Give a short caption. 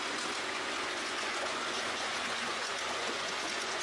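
HO scale model diesel locomotives running with a freight train: a steady mechanical running sound with many small clicks from the wheels over the track.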